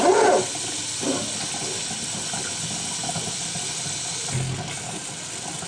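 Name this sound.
faucet sprayer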